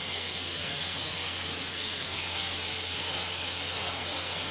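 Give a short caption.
TIG welding arc on a carbon steel pipe joint.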